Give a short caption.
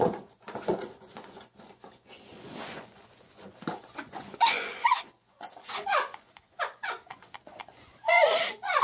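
A pet with its head stuck in a plastic cup, making short whining calls that fall in pitch.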